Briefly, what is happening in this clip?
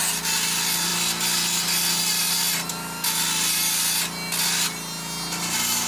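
Small handheld rotary tool grinding built-up rust and mud off a brake caliper bracket, the bit scraping on metal, with a steady motor hum beneath. The grinding breaks off briefly a few times.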